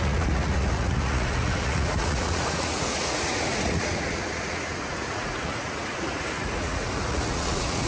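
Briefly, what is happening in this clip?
Cars driving one after another through deep floodwater on a road, their tyres throwing up rushing, splashing spray that swells and fades as each car passes.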